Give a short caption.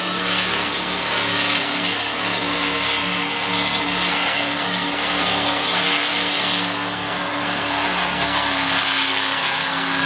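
Powerboats running past at high speed through choppy water. First comes a center-console with four Mercury 350 outboards, heard mostly as a rough rush of engine, spray and wind.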